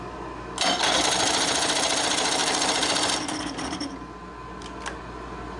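Electric starter cranking a 1990s 30 hp Evinrude two-stroke outboard for about two and a half seconds, the engine turning over without catching. The owner puts the slow start down to a battery that is getting weak.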